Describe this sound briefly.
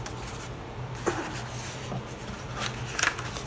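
Stiff, crinkled parchment pages being handled and shuffled, crackling in several short bouts with a few light clicks, over a steady low hum.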